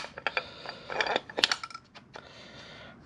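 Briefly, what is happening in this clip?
Irregular metal clicks and clinks as a clutch release bearing is handled into place on its sleeve over the input shaft in a Mazda RX4 four-speed transmission's bell housing and fitted to the release fork.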